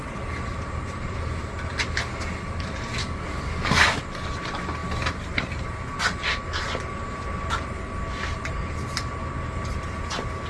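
Scattered clicks, knocks and rustles of someone rummaging through tools and containers, with one louder scrape about three and a half seconds in, over a steady low hum and a faint steady high tone.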